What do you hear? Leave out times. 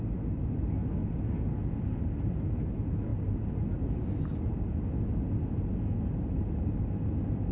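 Steady low rumble of an Airbus A320's engines and rushing air, heard from inside the passenger cabin during the descent to land.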